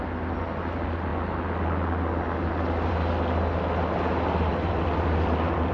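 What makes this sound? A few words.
helicopter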